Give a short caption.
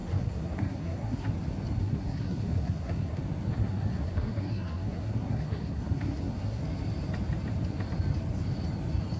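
Steady cabin noise inside an Airbus A380 on final approach with flaps extended: an even low rumble of the engines and the air rushing past, with a faint high whine above it.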